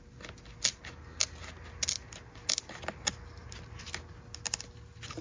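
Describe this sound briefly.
Small repair tools clicking and scraping against the parts of an opened iPad, many short irregular clicks over a steady low hum.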